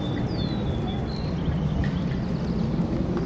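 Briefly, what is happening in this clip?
Wind rumbling on the microphone.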